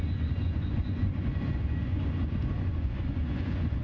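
Steady low rumbling noise of wind buffeting the camera's microphone outdoors.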